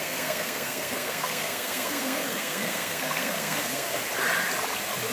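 Mountain stream water flowing over rocks: a steady, even rush.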